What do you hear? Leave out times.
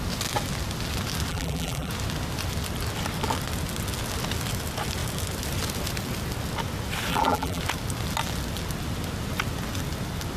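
Wood fire crackling: scattered pops and snaps over a steady low rumble.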